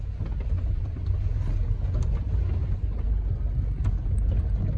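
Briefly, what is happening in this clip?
Cabin noise of a car driving over a rough, stony dirt track: a loud low rumble of engine and tyres, with scattered knocks and rattles from the jolting.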